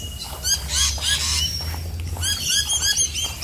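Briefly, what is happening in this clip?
Wild birds chirping.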